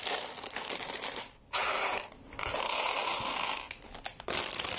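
Loose plastic Lego pieces clattering against each other and the tabletop as they are tipped out of their bag and spread around by hand, in several bursts of rattling.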